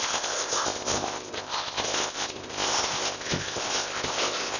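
A clear plastic bag crinkling and rustling in irregular rushes as a folded shirt is handled and slid out of it.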